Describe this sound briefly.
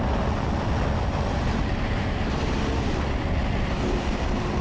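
2024 Yamaha R1's crossplane inline-four engine droning steadily under a heavy rush of wind and road noise while riding.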